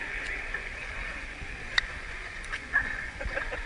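Pool water lapping and sloshing at the surface, muffled through a waterproof camera housing at the waterline, over a steady hiss of pool noise with a couple of faint clicks.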